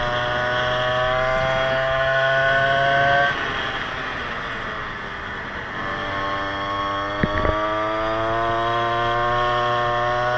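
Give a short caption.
Small two-stroke engine of a 52cc big-bore motorized scooter built from a Scooter X Dirt Dog, running under way.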